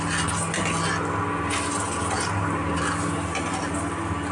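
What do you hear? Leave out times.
Steel spatula scraping and clinking against a metal kadhai as spice masala is stirred, with a few sharp clinks.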